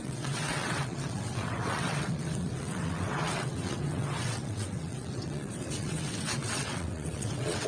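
A dry clump of gritty, gravelly dirt being crumbled by hand, with loose grit and dust pouring down onto gravel in several soft hissing pours and a few sharp ticks of small stones.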